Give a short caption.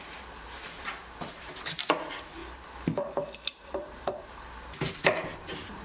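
Kitchen tap running into a sink as a large Korean green onion (daepa) is rinsed of soil.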